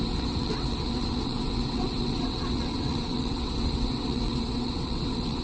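Doosan crawler excavator's diesel engine running steadily, a constant hum with a held tone.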